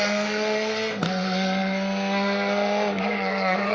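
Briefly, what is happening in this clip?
Rally car, a Renault Clio, running hard at high revs as it approaches and passes close by.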